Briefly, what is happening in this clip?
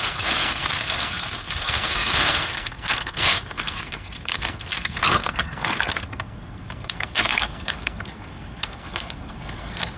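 A paper bag crinkling and rustling in bursts, with small steel bolts, washers and nuts clinking against each other in it, and scattered light clicks of handled parts.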